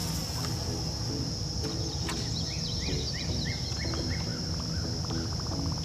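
Steady high-pitched insect drone, with a bird singing a quick run of short falling notes about two and a half seconds in, just after a single sharp click.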